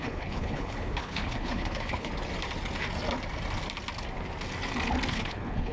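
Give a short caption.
A sailboat's sheet winch being cranked as a sail is trimmed in: a dense run of clicks and knocks over a steady rush of wind and water.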